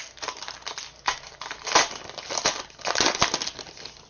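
Foil trading-card pack wrapper crinkling as it is torn open and the cards are pulled out, in irregular crackles that are loudest about two seconds in and again just past three seconds.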